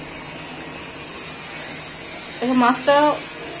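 Fish curry cooking in a wok on the stove: a steady, even hiss from the hot pan and gravy.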